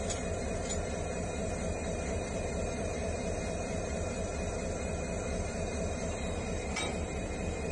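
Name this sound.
train coupling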